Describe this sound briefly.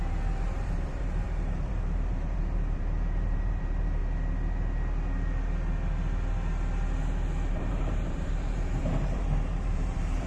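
Volvo EC950E crawler excavator's diesel engine and hydraulics working steadily as it digs into the rock face, with a thin whine that comes and goes over a constant low engine drone.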